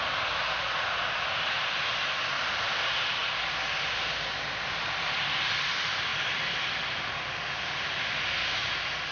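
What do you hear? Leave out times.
Boeing 777-200ER's twin turbofan engines heard at close range, a continuous jet rumble and hiss.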